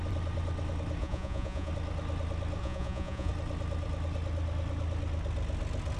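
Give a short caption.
UTB 445 4x4 DT tractor's diesel engine running as it drives, heard from inside the cab.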